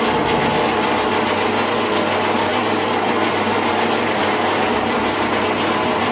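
Bernardo Profi 550 WQV bench metal lathe running without a cut, its spindle and headstock gearing turning at a steady speed with an even mechanical hum.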